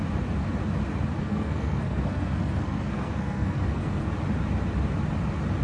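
Steady, loud rush of airflow and engine noise heard inside an aircraft in cruise flight, with a low hum beneath it.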